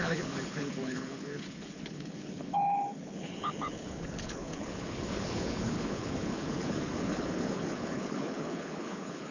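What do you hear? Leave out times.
Surf washing up and receding on a sandy beach in slow swells, with wind on the microphone.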